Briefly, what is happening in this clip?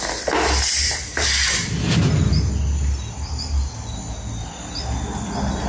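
Rubber balloons being handled and snipped open with scissors over a plastic bowl.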